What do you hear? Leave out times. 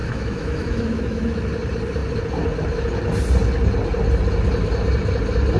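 Diesel engines of a backhoe loader and tipper trucks running steadily, with a held whine over them.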